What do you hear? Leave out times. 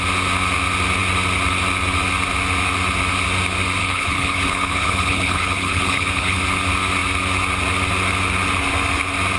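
Gyroplane engine and propeller running steadily in cruise flight, with wind rushing past an on-board camera.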